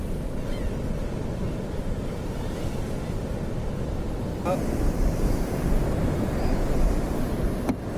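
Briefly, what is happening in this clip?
Ocean surf washing on a beach, with wind buffeting the microphone.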